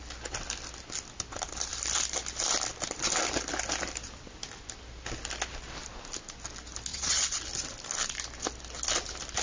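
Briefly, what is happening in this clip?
A baseball card pack's wrapper crinkling and tearing as it is ripped open by hand, in several bursts of crackling.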